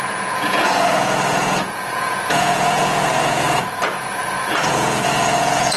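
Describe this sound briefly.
Drill press running and cutting a 90-degree countersink into a steel part, in three louder spells of cutting.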